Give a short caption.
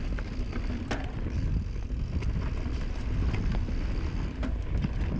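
Mountain bike descending a dirt singletrack at speed: wind rumbling over the action camera's microphone, tyres rolling over dirt and leaf litter, and the bike rattling and knocking over bumps.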